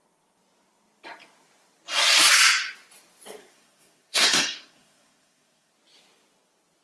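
Hands and arms brushing and sliding across the tabletop among the paper dominoes: a soft swish about one and a half seconds in, then a shorter, sharper one about halfway through, with a few faint ticks around them.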